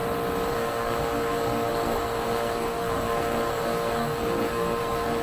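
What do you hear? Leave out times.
Steady electrical hum with several fixed tones over a faint hiss, unchanging throughout: the background noise of a computer recording with no narration.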